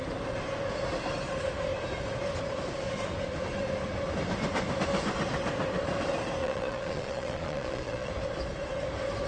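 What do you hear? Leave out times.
BNSF freight train rolling past, its wheels clacking in a regular rhythm over the rail joints, with a steady tone running underneath.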